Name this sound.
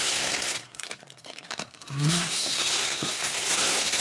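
plastic bag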